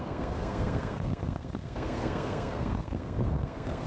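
Wind buffeting the microphone over a steady rush of water churned by a container ship's hull, with an uneven low rumble.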